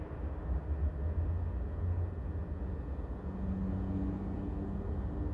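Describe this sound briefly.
Low, steady background rumble with no speech.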